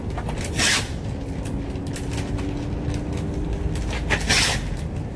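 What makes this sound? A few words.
sanding block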